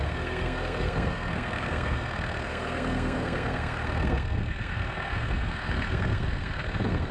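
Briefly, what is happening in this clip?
Homemade 4x4 tractor's engine running steadily as it is driven with a loaded front-loader bucket, with a high whine over the engine that dips and rises in pitch.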